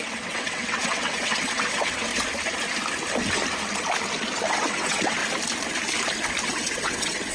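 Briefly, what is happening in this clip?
Small forest creek trickling and splashing over rocks in a steady rush of water.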